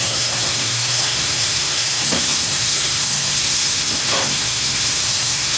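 Ground pork sizzling steadily as it sautés in a wide metal pan, being cooked through.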